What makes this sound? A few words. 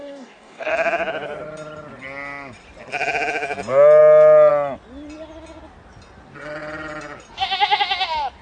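sheep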